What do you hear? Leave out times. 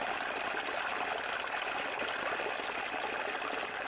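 Shallow stream running steadily over a rocky, gravelly bed.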